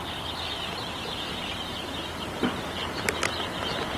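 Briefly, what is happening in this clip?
Rabbits gnawing on a wooden branch: a few scattered sharp crunches and some rustling in the straw, over faint outdoor ambience with birds chirping in the distance.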